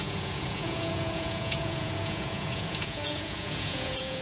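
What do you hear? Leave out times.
Sliced onions frying in hot oil in a metal kadai, a steady sizzle.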